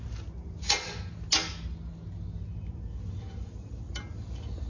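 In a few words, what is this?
torque wrench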